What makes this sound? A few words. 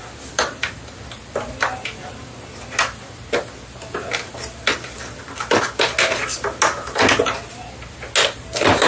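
air conditioner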